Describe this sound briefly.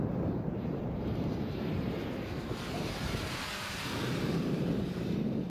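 Racing motorcycle engines running at speed as bikes go past on the track. The sound comes in several waves that swell and fade, with wind buffeting the microphone.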